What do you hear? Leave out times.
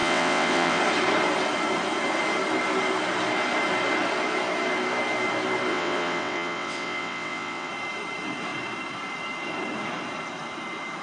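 Seibu 8500 series 'Leo Liner', a rubber-tyred automated people mover, running along its concrete guideway and fading as it draws away.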